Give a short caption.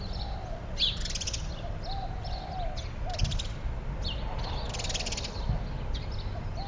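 Birds calling faintly.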